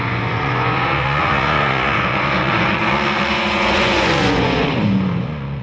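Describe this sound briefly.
Two drag-racing passes by small-tire street cars at full throttle.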